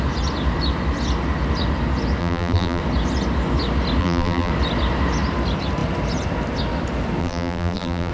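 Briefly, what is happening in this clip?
Diesel freight locomotives idling with a steady low rumble.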